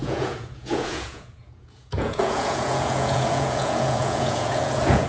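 A wall-mounted mixer tap feeding a hand-held shower head: water sprays onto a slatted shower floor in a steady hiss. It comes on suddenly about two seconds in and dies away near the end.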